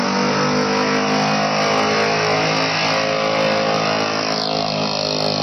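Pickup truck's engine held at high revs under the heavy load of a pulling sled, a loud, steady drone.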